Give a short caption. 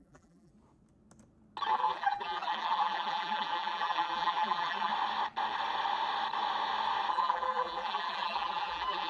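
Raw contents of a computer's RAM (/dev/mem) played as audio by aplay.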